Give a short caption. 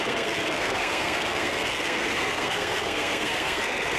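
New York City subway E train arriving and running along the platform at speed.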